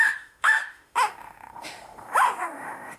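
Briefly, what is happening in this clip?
Small dog barking over and over in sharp yaps, with growling between the barks, as it faces off with a plush toy dog.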